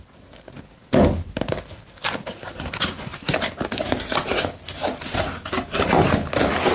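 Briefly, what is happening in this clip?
Cardboard packaging being opened and handled by hand: flaps and paper crinkling and rustling, with irregular knocks and thumps against a wooden table.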